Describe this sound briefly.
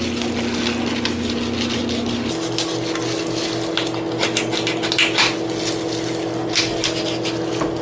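Kitchen knife cutting out a raw chicken's backbone on a cutting board.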